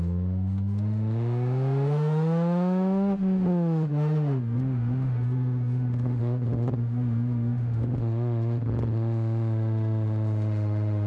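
BMW Mini four-cylinder petrol engine, fitted with a new coil pack and ignition leads, accelerating on the road with its pitch rising for about four seconds. It then drops sharply as the throttle is lifted or a gear is changed, and settles to a steady cruise.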